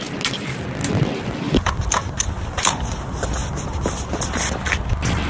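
Sharp metal clicks and clacks of a Brompton folding bike being folded, its handlebar stem swung down. The loudest single clack comes about three seconds in.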